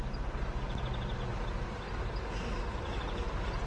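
Diesel engine of a Mercedes-Benz semi-truck running as the truck drives slowly closer, a steady low rumble and hum. Short rapid high trills come about a second in and again near the end.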